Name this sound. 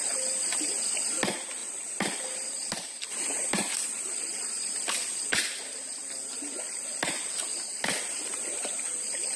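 wood chopping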